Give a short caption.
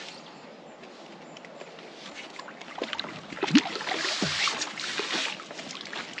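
A hooked fish splashing at the surface and water sloshing through a landing net as the fish is netted and lifted out.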